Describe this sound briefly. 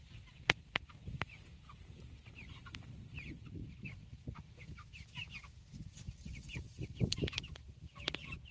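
A crowded flock of young white chickens making many short, high clucks and peeps throughout.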